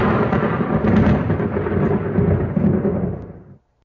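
A long, loud rumble of thunder that dies away shortly before the end.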